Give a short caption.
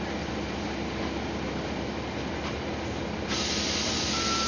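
Steady drone of a NABI 40-foot transit bus's Cummins ISL9 diesel engine, heard from the back of the bus.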